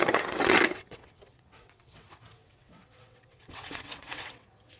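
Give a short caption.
Small stones poured into a plastic PET bottle pot, clattering against the plastic and each other in three bursts.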